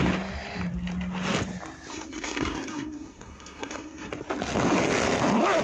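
Fabric rustling and scraping as a badge pin is pushed onto a fabric pencil case, growing louder near the end, with a faint steady low hum in the first half.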